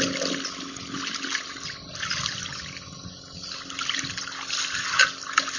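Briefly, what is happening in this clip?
Water splashing and trickling as hands scoop and stir in a basin standing in shallow pond water, with several brief louder splashes.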